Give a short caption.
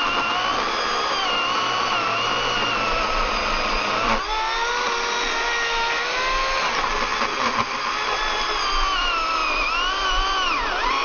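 Corded electric chainsaw with an 11-amp motor and a 14-inch Oregon bar cutting through a large log, its motor whine rising and falling in pitch as it loads up in the cut.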